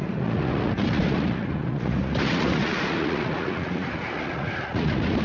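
Anti-aircraft guns firing in a sustained barrage with shell bursts, one report overlapping the next, and a heavier report about two seconds in.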